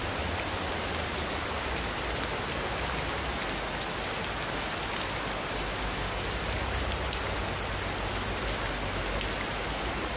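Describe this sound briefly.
A steady, even hiss with faint ticks scattered through it.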